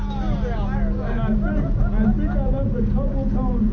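Patrol car engine idling with a steady hum while the car stands still, under indistinct voices talking.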